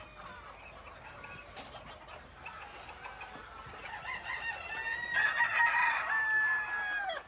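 A flock of chickens clucking, and from about four and a half seconds in roosters crow loudly, the last crow long and held before it falls away.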